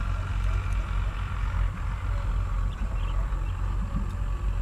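Outdoor background: a steady low rumble, with a faint high chirring and a few short chirps over it.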